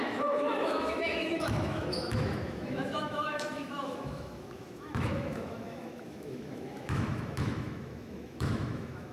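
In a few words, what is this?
basketball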